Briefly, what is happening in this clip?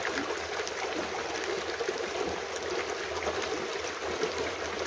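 Steady rush of running stream water, even and unbroken.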